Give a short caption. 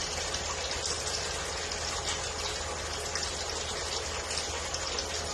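Aquarium filter water splashing and trickling steadily into the tank, with a faint steady electrical hum from the equipment underneath.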